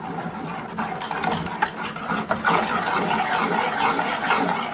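Long steel spoon stirring thin urad dal porridge in a stainless steel pot, a continuous swishing broken by a few light metal-on-metal clinks against the pot.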